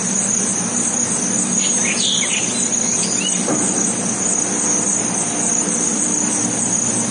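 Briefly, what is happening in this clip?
Steady high-pitched insect chirring, finely pulsing without a break, over a low steady hum.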